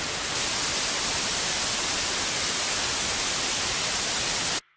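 Steady static hiss, like white noise, that cuts off suddenly near the end. It is followed right at the end by a brief, faint, wavering high-pitched cry.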